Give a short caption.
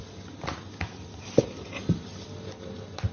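Kittens scuffling in play on a wooden platform: a scattering of soft taps and knocks, about six, as paws and bodies hit the wood and rope.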